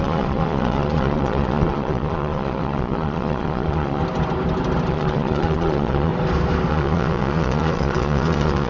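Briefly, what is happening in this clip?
1938 Graham-Bradley tractor's six-cylinder engine running steadily as the tractor drives along the road, heard from the driver's seat.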